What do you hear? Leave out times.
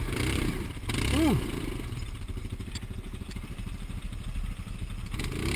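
Single-cylinder four-stroke ATV engine running at low trail speed, with the machine clattering and knocking as it rolls over roots and rocks.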